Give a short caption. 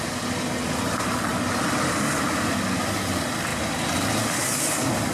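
Nissan Patrol 4x4's engine revving up and down over and over as it churns through deep mud, with several short splashing bursts as the spinning tyres throw mud and water.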